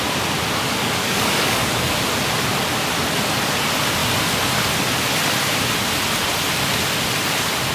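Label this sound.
rushing noise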